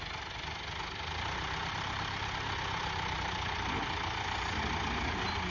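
John Deere tractor's diesel engine running at low revs as the tractor crawls up the steel ramps onto a low-loader trailer, growing slightly louder as it goes.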